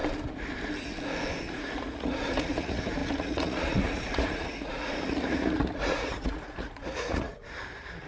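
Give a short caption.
Mountain bike riding a rough dirt singletrack: a steady rattling hum of tyres and bike over the ground.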